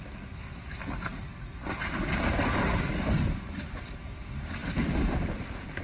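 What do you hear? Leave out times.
Jeep Wrangler Rubicon engine running at crawling speed as the Jeep climbs a rocky trail.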